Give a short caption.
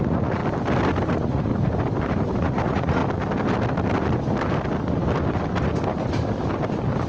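Wind rushing and buffeting the microphone held out of the window of a moving electric commuter train, in irregular gusts, over the steady running noise of the train on the rails.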